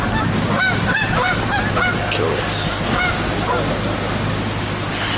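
Waterfowl honking: a run of short, repeated honks, busiest in the first three seconds and thinning out after, over a steady low hum.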